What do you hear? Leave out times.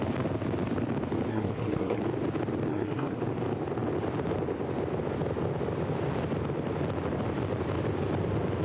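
Steady, loud rushing noise of the command module's reentry through the atmosphere, laid over the film of the glowing window.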